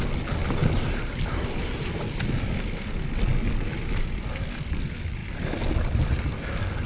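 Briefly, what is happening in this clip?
Wind rushing over the microphone of a bike-mounted camera while a mountain bike rolls fast down a dirt singletrack, its tyres crunching over the trail and the bike clattering over bumps and roots.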